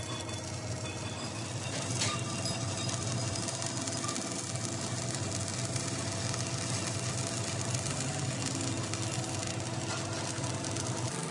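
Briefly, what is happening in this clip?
Stick arc welding: the electrode's arc crackling steadily as it runs a weld along the joint of a rolled steel wheel-rim band, over a steady low hum.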